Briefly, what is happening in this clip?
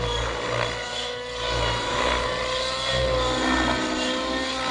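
Align T-REX 700 nitro RC helicopter in flight: its two-stroke glow-fuel engine and rotor make a steady high whine that wavers slightly in pitch through the manoeuvres.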